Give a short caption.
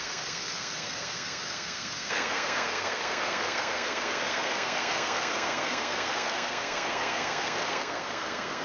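Mountain stream rushing over rocks and small waterfalls, a steady rush of water whose tone and loudness change abruptly several times from shot to shot.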